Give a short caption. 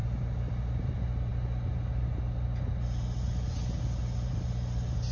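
Diesel freight locomotive engine running with a steady low rumble.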